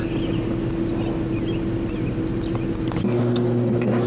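Steady background hum with a few faint short chirps. About three seconds in it changes abruptly to a different, deeper steady hum with a few light clicks.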